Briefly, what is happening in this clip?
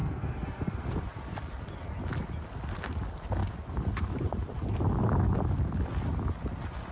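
Footsteps of a walker on a dirt and grass path.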